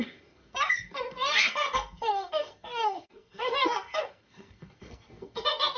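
A toddler laughing: a long run of high-pitched belly laughs and giggles from about a second in to about four seconds, then another burst of laughter near the end.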